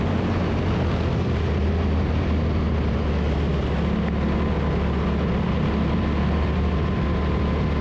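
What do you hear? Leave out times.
Quarter midget's small single-cylinder engine running at a steady speed, heard up close from on board the car, under a steady rush of wind and road noise.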